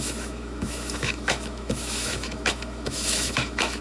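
A deck of tarot cards shuffled by hand: soft swishes of cards sliding together with scattered light clicks, and a couple of sharper snaps near the end.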